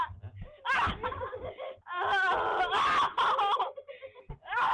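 Children's voices shouting, squealing and laughing in several loud, high-pitched outbursts, with no clear words.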